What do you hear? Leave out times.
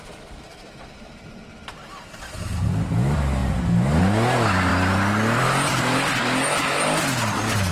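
Turbocharged 2.9 V6 Ford Sierra drifting.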